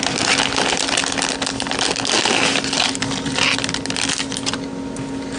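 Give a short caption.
Clear plastic parts bag crinkling and rustling as it is handled.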